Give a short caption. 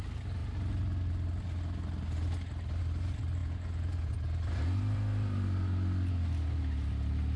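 Side-by-side UTV engine running under throttle over a muddy trail.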